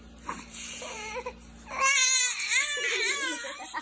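A baby vocalising: soft short coos about a second in, then a loud, high-pitched wavering call of a second and a half starting about two seconds in.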